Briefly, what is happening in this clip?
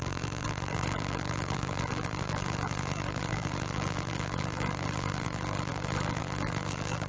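Walk-behind rotary lawnmower's small petrol engine, just started, running steadily at a constant speed with no misfire or stalling. The engine's broken flywheel and ignition-pickup mounts have been rebuilt with JB Weld, and the repair holds under running.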